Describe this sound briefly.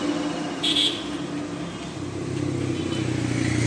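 Road traffic going past: motor vehicle engines running, their pitch shifting as they pass.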